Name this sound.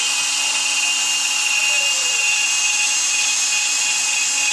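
CNC router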